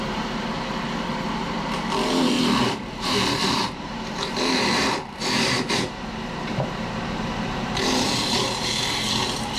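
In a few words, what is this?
scraping tool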